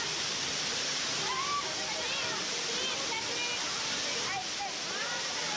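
A waterfall's steady rush of water pouring over rock into a pool, with people's voices calling out now and then over it.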